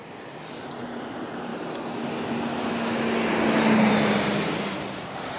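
A motor vehicle driving past on the road. Its engine hum and tyre noise grow louder to a peak about four seconds in, then fade away.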